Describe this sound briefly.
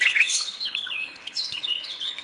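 Common nightingale singing: a string of varied phrases, each a fast run of repeated notes or trills, with short pauses between phrases.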